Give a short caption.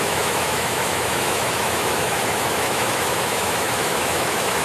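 Heavy rain pouring down steadily, an even hiss that does not let up.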